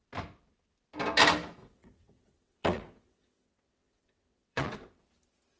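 Food containers set down and slid into refrigerator shelves and door bins: four knocks, the second a longer scrape and the loudest.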